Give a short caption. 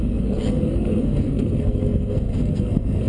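Cabin noise of a Dacia Duster rally car driving down a rough gravel track: the engine runs steadily at low revs under a constant tyre and suspension rumble.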